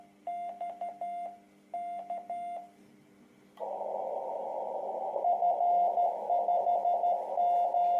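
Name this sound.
Morse code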